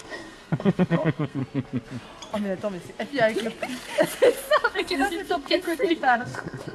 Maintenon, France - Supermarket
Recording of the clients in the supermarket just before Christmas.
24 December 2016